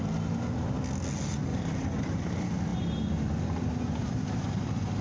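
Samosas deep-frying in a large wok of hot oil: a steady, dense sizzle and bubbling, over a steady low drone. A brief higher hiss comes a little over half a second in.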